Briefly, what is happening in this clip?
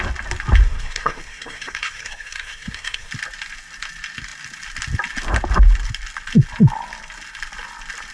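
Underwater ambience over a rocky seabed: a steady crackling hiss with a couple of low water rushes.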